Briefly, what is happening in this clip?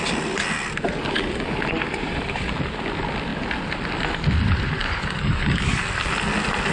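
Wind buffeting the microphone over the rolling noise of a gravel bike's tyres on the move.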